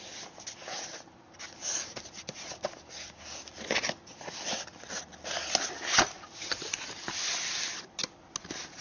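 Small cardboard product box being handled and opened: irregular scraping, rustling of packaging and light taps, with one sharp tap a little past the middle.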